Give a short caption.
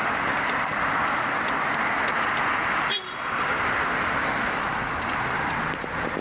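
Steady vehicle noise.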